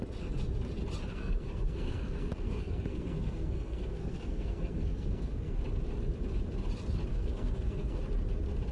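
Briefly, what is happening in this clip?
Steady low rumble inside an airliner's cabin as it taxis after landing: engines at idle and the wheels rolling over the concrete taxiway.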